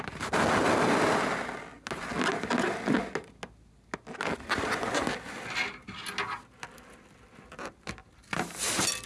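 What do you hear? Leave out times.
Rubber balloons being handled, opened and squeezed out over a glass bowl of slime, with small foam beads tipping onto it: irregular bursts of crackling, scraping and squishing.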